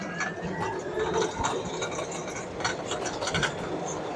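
Tyres of an electric-converted Polaris RZR side-by-side rolling on pavement, a steady road noise with a few light clicks and rattles. No engine is heard: the wheel noise is about all the electric drive lets through.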